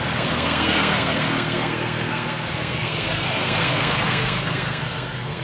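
Low, steady engine drone from a motor vehicle or aircraft, with an even hiss over it. It swells and eases twice.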